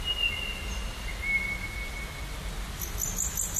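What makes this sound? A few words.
nature sounds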